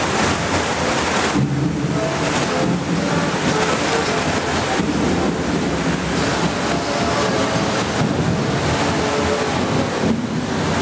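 Loud, steady rush of flowing water around a ride boat moving through a dark water channel, with faint short tones above it.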